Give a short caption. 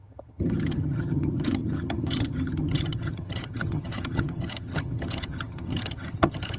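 Ratchet wrench turning a battery terminal nut.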